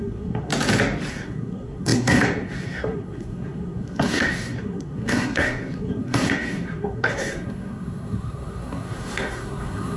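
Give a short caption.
Kitchen knife chopping a peeled onion on a wooden cutting board.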